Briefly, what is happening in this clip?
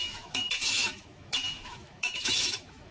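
Spatula stirring chicken pieces in masala and scraping against the inside of a pressure cooker pot: about six separate scraping strokes, each with a clink against the pot.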